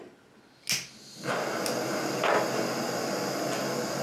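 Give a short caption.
Gas cartridge blowtorch being lit.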